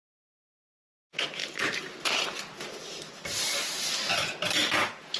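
Scissors cutting out a paper sewing pattern: a series of sharp snips with paper rustling between them, starting about a second in.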